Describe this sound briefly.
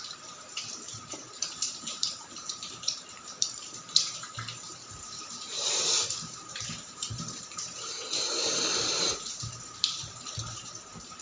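Close-miked eating by hand: wet squishing as fingers mix rice with potato gravy on a steel plate, and smacking chewing.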